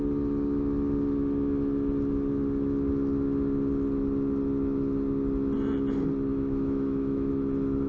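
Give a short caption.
Honda motorcycle engine running under throttle at highway speed.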